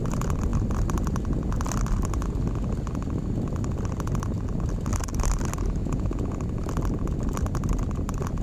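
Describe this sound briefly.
A car driving along a city street, heard from inside the cabin: a steady run of engine and tyre noise, low and even.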